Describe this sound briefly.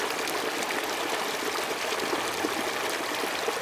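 Shallow river water rushing over rocks in rapids, a steady unbroken rush with no breaks or changes.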